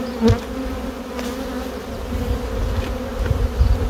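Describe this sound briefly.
Honey bees from an opened hive buzzing, a steady hum of many bees in flight around the beekeeper.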